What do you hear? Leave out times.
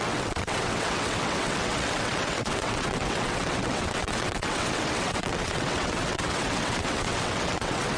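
Loud, steady noise with no pitch, rhythm or breaks, a hiss-like rush.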